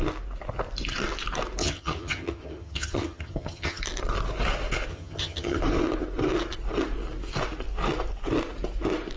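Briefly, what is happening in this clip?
Ice crunching and cracking between the teeth as big bites of a layered, matcha-dusted ice block are chewed: a dense, continuous run of sharp crackles and snaps.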